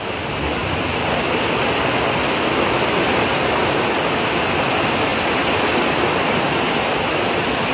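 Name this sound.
rain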